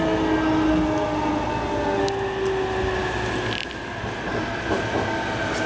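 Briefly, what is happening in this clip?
Interior running sound of an E233 series 3000 electric train: the traction motor whine sinks slowly in pitch as the train slows, over a steady low rumble with occasional clicks from the wheels and track.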